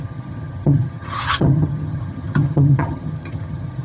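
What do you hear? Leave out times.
White plastic reduction gears being pulled out of a plastic actuator gearbox housing and set down on a wooden desk: a string of sharp knocks and clicks.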